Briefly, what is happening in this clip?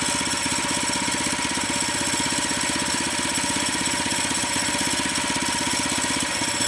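Gas engine of a Woodland Mills portable bandsaw mill running steadily under load as the band blade saws a slab off the top of an oak log.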